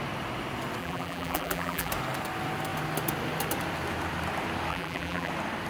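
Model freight train running on the layout with a steady rumble and hum, and a quick run of light metallic clicks about a second in as its wheels pass over the track.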